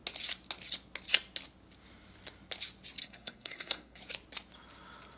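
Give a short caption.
A deck of oracle cards being hand-shuffled overhand, cards dropping from one hand into the other: a quick, irregular run of soft slaps and flicks.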